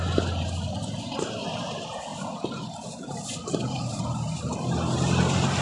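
Road traffic on a city street: a steady low engine hum and tyre noise from passing cars, growing a little louder near the end as a vehicle comes closer.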